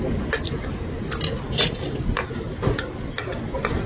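Metal spoon clinking and scraping against a plate as the last of the fried rice is scooped up: a string of short, sharp clicks, the loudest a little under two seconds in.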